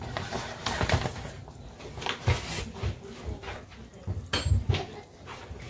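A utensil scraping and knocking in a skillet in irregular strokes, stirring flour into oil to start a roux, with a sharper clink about four seconds in.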